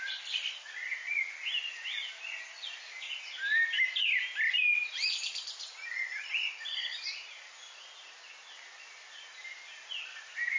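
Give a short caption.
Birds chirping and calling in many short, quick bursts.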